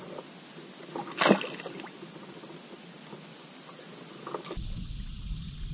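A released smallmouth bass drops back into the river with one sharp splash about one and a half seconds in, over a steady high insect drone. Near the end a low rumble of wind on the microphone comes in.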